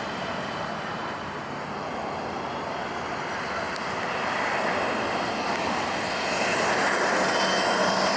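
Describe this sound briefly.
Dassault Falcon 7X business jet's three Pratt & Whitney Canada PW307A turbofans running with a steady whine as the jet lines up on the runway.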